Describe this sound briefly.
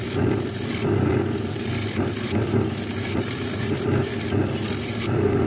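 A wood lathe motor starts and runs with a steady hum while a turning tool cuts the face of a spinning glued-up ash, mahogany and walnut disc, giving an uneven scraping hiss with many short strokes.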